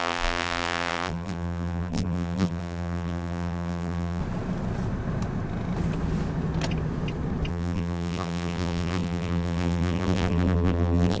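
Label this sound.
lake waves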